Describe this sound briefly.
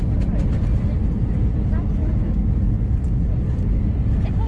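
Steady low rumble of an Airbus A321 airliner taxiing, heard from inside the cabin: engine and rolling noise at an even level throughout.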